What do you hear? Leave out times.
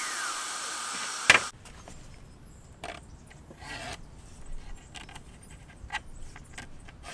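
Festool track saw ripping a sheet of plywood along its guide rail, its motor pitch wavering under load.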